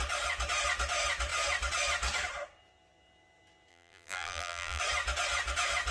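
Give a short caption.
Starter cranking a four-stroke engine through a compression tester, in three bursts with short pauses between, each with a fast even chugging of compression strokes. This is the wet stage of a compression test, with oil down the cylinder and the throttle open; the reading it gives shows the owner the piston rings are worn.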